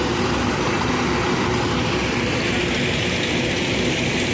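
Heavy machinery running: a loud, steady mechanical din with a faint hum of engine tones.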